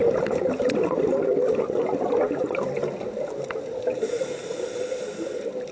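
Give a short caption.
Scuba diver breathing through a regulator underwater.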